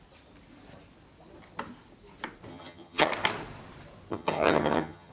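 Stable door being unlatched and swung open: a couple of light clicks, then two bursts of loud clattering and rattling, about three and about four seconds in.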